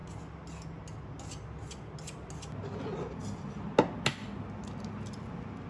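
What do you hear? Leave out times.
Objects being handled.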